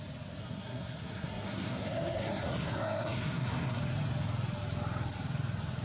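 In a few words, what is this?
vehicle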